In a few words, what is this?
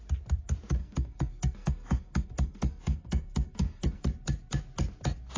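hand drill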